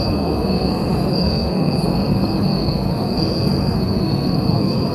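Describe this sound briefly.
Steady chorus of crickets and other insects: a continuous high, slightly pulsing trill over a fainter, lower steady band.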